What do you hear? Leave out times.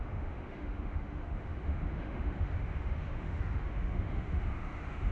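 Wind buffeting the microphone in uneven gusts over a steady rumbling noise, with a few faint short high chirps.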